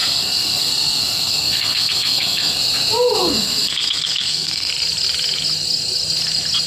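Night insect chorus: a steady high-pitched trill of crickets, with trains of rapid chirping pulses coming and going. About three seconds in, a single short call falls steeply in pitch, and a few sharp clicks follow just after.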